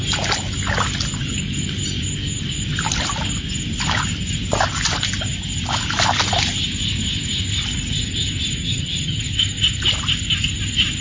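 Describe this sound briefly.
Hands sloshing and squelching through shallow muddy water, with irregular small splashes, over a steady high pulsing chirr.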